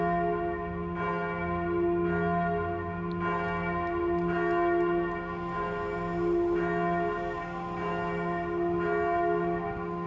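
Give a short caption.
Single swinging church bell tuned to f′ ringing alone, struck at an even, slow pace, its tones humming on between strokes.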